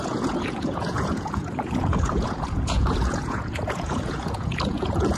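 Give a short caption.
Kayak paddle strokes splashing and dripping, with water lapping at the hull.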